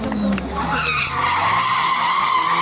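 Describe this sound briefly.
Mitsubishi Lancer Evolution's turbocharged four-cylinder engine revving up and down over and over as the car's tyres squeal on concrete through tight slalom turns. The squeal runs almost continuously, breaking off briefly a few times between turns.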